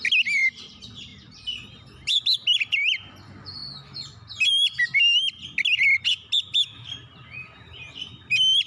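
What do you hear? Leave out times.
Oriental magpie-robin singing: rapid, varied phrases of loud whistled and chattering notes, broken by short pauses.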